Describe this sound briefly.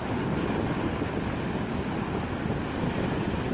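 Surf washing onto the beach with wind buffeting the microphone, a steady, even rush.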